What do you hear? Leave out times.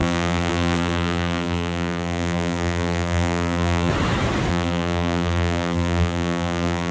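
Ocean surf breaking and washing up the beach, a steady rush that swells and eases as the waves come in.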